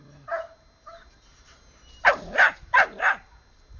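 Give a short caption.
Puppy barking at a cat in high, short yaps, coming in quick runs of two to four with short pauses between.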